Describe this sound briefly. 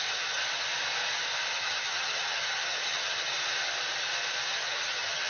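Steady, loud hiss of steam escaping from ex-Canadian National 0-6-0 steam locomotive #7470 while she is being steamed up.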